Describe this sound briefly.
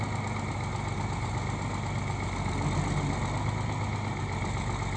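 Diesel engine of a Caterpillar crawler tractor running steadily as it slowly pushes a vintage harvester onto a trailer.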